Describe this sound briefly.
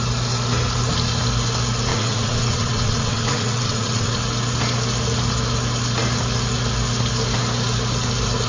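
Water running steadily from a bathroom tap into the sink, an even hiss with a low steady hum beneath it.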